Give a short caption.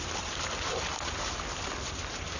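Leaves and dry leaf litter rustling and crackling as a dead snake is handled on them.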